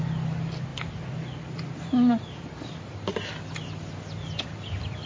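Metal spoons clicking against a plate during a meal, against a background of birds chirping. A short low hum-like sound comes about two seconds in, over a faint steady low hum.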